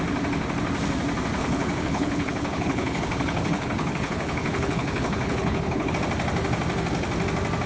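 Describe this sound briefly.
Rice mill machinery running steadily under load as grain is fed through the huller and pours out of the chute.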